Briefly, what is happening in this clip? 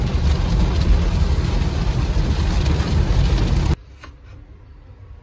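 Heavy rain beating on a car's roof and windshield, heard from inside the cabin as a loud, even hiss with a deep rumble beneath.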